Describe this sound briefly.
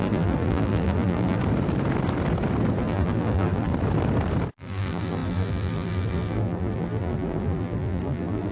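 Heavy wind noise buffeting the microphone of a motorcycle riding at highway speed, a steady low rush.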